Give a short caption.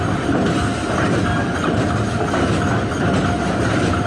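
Heavy industrial machinery running, with continuous clattering and rattling over a steady hum and a faint whine.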